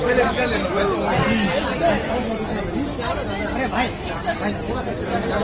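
Indistinct chatter: several people talking over one another at once, with no single voice clear.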